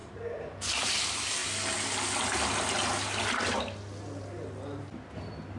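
Water pouring into a steel bowl of raw rice to wash and soak it, a steady splashing rush for about three seconds. It starts a little under a second in and stops shortly before four seconds, with a brief louder splash just before it ends.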